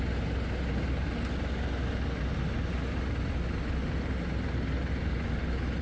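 Steady low street rumble of vehicle engine noise, with no distinct events, cutting off suddenly near the end.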